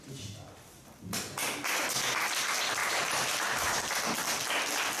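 Audience applauding, starting suddenly about one and a half seconds in and then going on at an even level.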